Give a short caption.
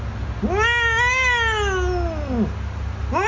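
A cat meowing over and over.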